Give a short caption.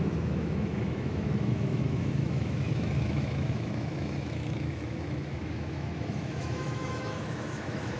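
A vehicle engine running steadily at idle, an even low hum with no revving.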